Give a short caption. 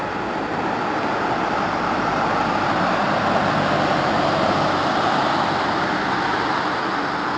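Passing road traffic on an otherwise quiet street.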